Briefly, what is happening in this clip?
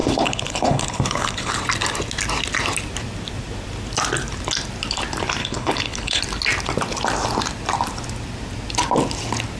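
A dog chewing slices of rice cake (tteok) from rice-cake soup, in irregular bouts of chewing and biting with short pauses between them.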